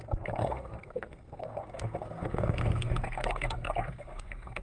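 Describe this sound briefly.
River water sloshing and splashing around a camera held at and below the surface, with a muffled low rush while it is underwater. The splashing comes and goes in surges.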